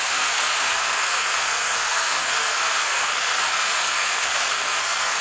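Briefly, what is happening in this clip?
Giant hanging strings of millions of firecrackers going off at once, the reports so dense that they blend into one continuous rushing crackle.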